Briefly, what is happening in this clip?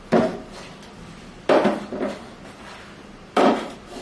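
Glass swing-top bottles and clip-top glass jars set down and shifted on wooden shelves.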